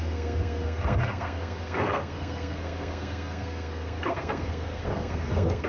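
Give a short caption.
Kobelco hydraulic excavator's diesel engine running steadily under load, with a low hum and a steady higher tone, while the bucket digs into rocky soil.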